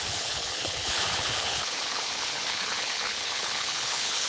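Hot oil sizzling steadily as food fries.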